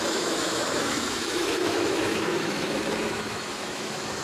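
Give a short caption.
HO-scale model of an NS Mat '54 'Hondekop' electric train running on track.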